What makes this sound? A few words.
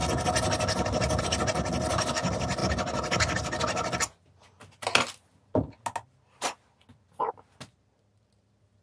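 scraping tool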